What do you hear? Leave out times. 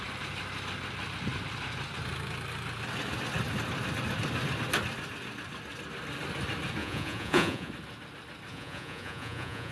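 Tractor engine running steadily while it drives a Redlands mini round baler through straw.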